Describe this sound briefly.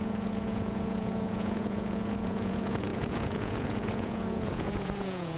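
Drone's electric motors and propellers humming steadily.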